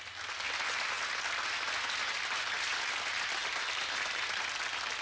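A large crowd applauding, swelling up over the first second and then holding steady.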